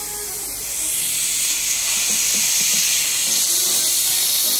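Steady hiss of a hose-fed dental instrument working at a child's teeth, getting louder about a second in.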